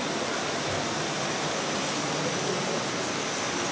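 Steady, even background noise of a busy exhibition hall, a broad hubbub with no single clear source standing out.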